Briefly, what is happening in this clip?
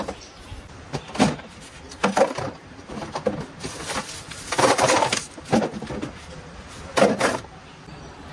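Unpacking a boxed ride-on toy car: irregular knocks, scrapes and rustles as the cardboard box and hard plastic parts and tyres are moved and set down on a tiled floor.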